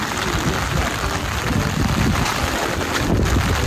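Light rain falling outdoors, with wind buffeting the microphone in uneven low rumbles and one louder low thump a little past three seconds in.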